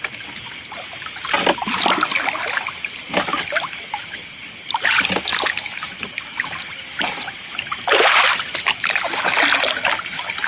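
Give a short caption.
Wet fishing net hauled by hand over a small boat's gunwale.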